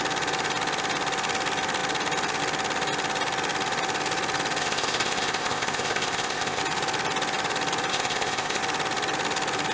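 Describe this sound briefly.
A steady, unchanging machine-like whirr: an even hiss with a constant high hum running through it and no rhythm changes.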